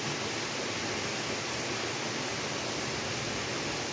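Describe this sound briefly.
Steady rushing of a small rocky forest river.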